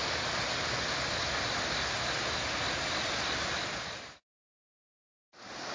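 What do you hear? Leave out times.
A shallow stream runs over stones and gravel in a steady rush of water.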